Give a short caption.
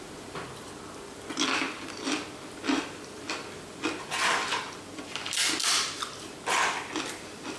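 A person eating a meal by hand: chewing and mouth sounds, with food being picked from the plate. After a quiet start there is a run of short, sharp noises.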